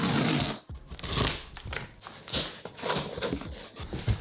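A knife slicing through packing tape on a large cardboard box: a loud tearing rasp for most of the first second. After it comes a run of cardboard scrapes and rustles as the flaps are pulled open.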